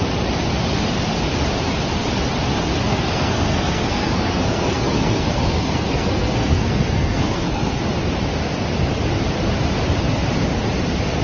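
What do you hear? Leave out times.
Mistaya River whitewater rushing steadily through a narrow limestone canyon and over rapids.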